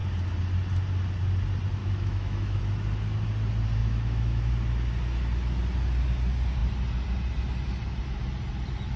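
Car engine and road noise heard from inside the cabin while driving, a steady low drone whose pitch drops a little about three and a half seconds in.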